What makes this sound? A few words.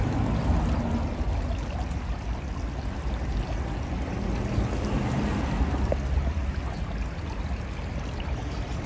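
ambient noise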